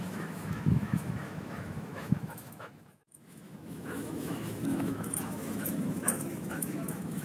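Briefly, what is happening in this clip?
An Australian Shepherd making quiet dog sounds, with a few short sharp clicks.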